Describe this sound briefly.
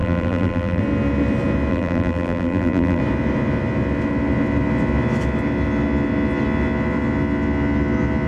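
Airbus A320 cabin noise in flight: the jet engines and airflow make a steady drone with several held whining tones.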